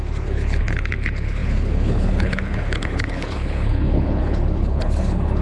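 Sherp's diesel engine running steadily, heard from inside the cab as a continuous low drone. Over it come irregular clusters of sharp crackling clicks.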